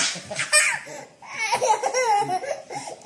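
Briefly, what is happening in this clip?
A toddler laughing in repeated bursts.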